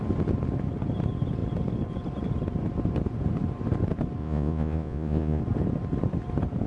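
Wind buffeting the microphone on the open deck of a moving ferry, over a steady low rumble with two faint humming tones underneath.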